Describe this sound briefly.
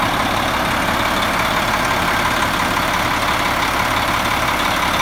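Detroit Diesel engine of a 1999 Oshkosh 4x4 dump truck idling steadily.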